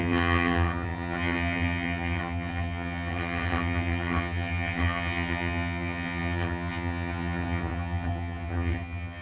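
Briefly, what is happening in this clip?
Wind rushing over a hang glider in flight and buffeting the wing-mounted camera's microphone: a steady, loud wind rumble, deepest in the bass.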